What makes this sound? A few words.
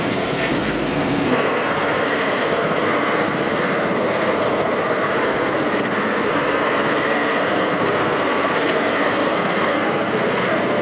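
aircraft engine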